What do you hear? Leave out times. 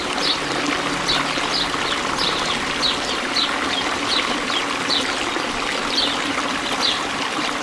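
Water trickling and pouring steadily.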